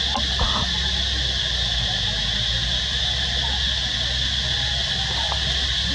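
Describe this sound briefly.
Steady high-pitched drone of a forest insect chorus.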